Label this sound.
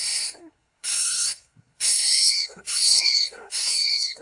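rat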